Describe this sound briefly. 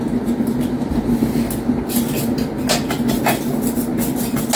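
Hands handling a sheet-steel network switch chassis and its fan.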